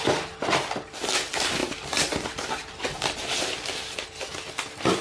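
Foam packing inserts and an anti-static plastic bag being handled as a small black mini PC is unpacked from a cardboard box: plastic rustling and crinkling, with light knocks and scrapes about once a second.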